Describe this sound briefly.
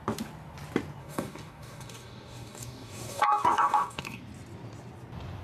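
Footsteps of sandals on the ground at a walking pace.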